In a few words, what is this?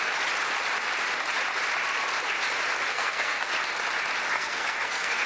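audience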